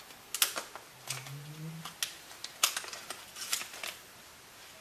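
Scissors snipping and packaging being handled while a parts box is cut open: a string of sharp snips and clicks. A person gives a brief rising hum about one and a half seconds in.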